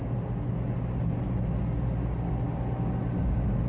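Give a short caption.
Cabin noise inside a moving 500 Series Shinkansen.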